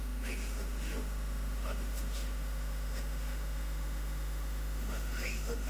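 Loud, steady electrical mains hum with many overtones, running without change and drowning out faint speech beneath it.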